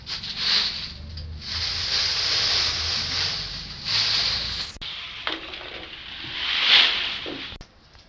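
Dry leaves and twigs rustling and crunching as they are handled, in a rough noise that swells and fades several times and stops abruptly twice.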